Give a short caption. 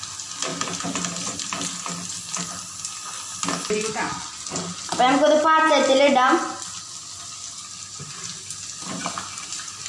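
Chicken 65 deep-frying in hot oil, a steady sizzle, with a few sharp knocks of a perforated slotted spoon against the pan and plate as the fried pieces are lifted out.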